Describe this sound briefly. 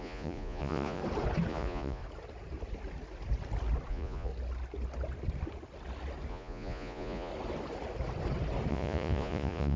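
Sea waves washing against shore rocks, rising and falling in several surges, with wind buffeting the microphone.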